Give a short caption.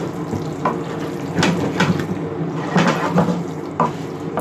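Wooden spoon stirring jollof rice in a stainless steel pot, scraping and knocking against the sides, over a steady low hum.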